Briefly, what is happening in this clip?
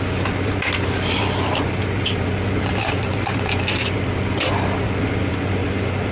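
Light clicks and taps of laptop parts and small tools being handled during disassembly and cleaning.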